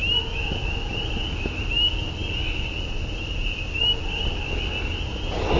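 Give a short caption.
A faint chorus of spring peepers: many overlapping short, rising peeps, repeated without pause.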